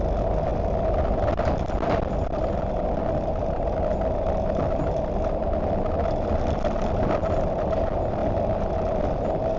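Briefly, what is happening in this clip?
Volvo 8900LE city bus under way at steady speed: engine, drivetrain and road noise with a constant drone, and a few brief knocks.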